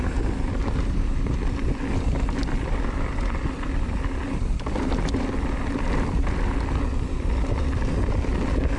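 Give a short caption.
Hardtail mountain bike rolling fast down a dirt and gravel trail: a steady rush of knobby tyres on loose ground, with constant small rattles and clicks from the bike over the bumps.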